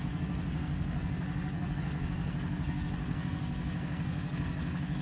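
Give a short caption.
Steady low engine drone with a fast, even pulse.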